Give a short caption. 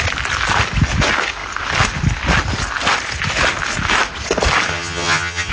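Footsteps of people walking on a gravelly, rocky trail: irregular steps on grit and stone, with repeated low rumbling noise underneath.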